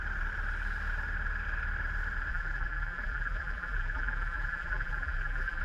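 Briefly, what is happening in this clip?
Motorcycle riding at steady road speed, heard from a bike-mounted camera: engine drone under heavy wind noise on the microphone.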